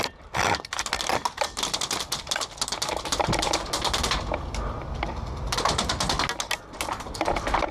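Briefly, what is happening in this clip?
Airsoft guns firing in rapid bursts: fast runs of sharp clicks, several bursts in a row with short gaps between them.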